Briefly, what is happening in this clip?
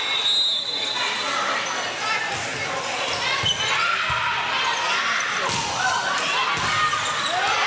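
Indoor volleyball play.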